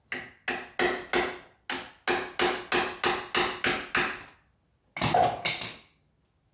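A hammer striking metal: about a dozen sharp blows at roughly three a second, each with a brief metallic ring, then a quick flurry of two or three more blows about a second later.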